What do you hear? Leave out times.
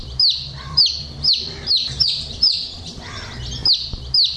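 A group of domestic chicks peeping continuously.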